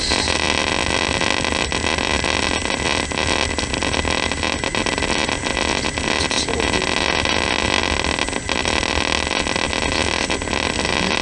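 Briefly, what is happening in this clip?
Passenger train running, heard from inside the carriage: a steady low rumble with frequent clicks and rattles.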